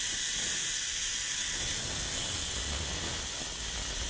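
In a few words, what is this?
zip line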